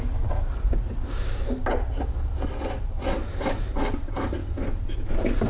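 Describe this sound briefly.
Hands working a small combination wrench on a taillight stud and handling the hard plastic taillight housing: scattered light clicks, knocks and rubbing of metal and plastic as the studs are fitted.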